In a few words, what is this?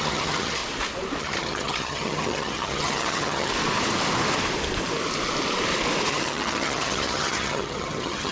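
ocean waves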